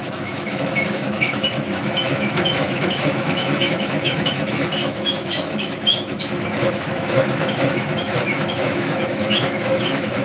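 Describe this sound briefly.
Hand-cranked rotary egg beater whisking pancake batter in a plastic bowl: a continuous rattle of turning gears and beaters, with short high squeaks from the gears. It starts suddenly.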